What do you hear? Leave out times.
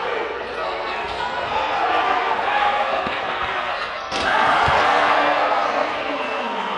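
Gym game sound from a basketball game.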